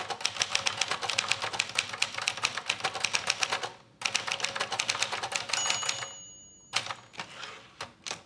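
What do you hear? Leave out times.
Remington 666 portable manual typewriter (a rebranded late-1960s Brother) being typed on at speed: a fast, uneven clatter of type bars striking the platen.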